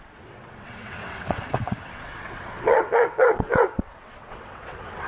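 A dog barking four quick times about three seconds in, with a few dull thumps around the barks.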